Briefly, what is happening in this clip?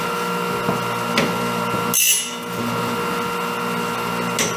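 Homemade bandsaw blade sharpener running.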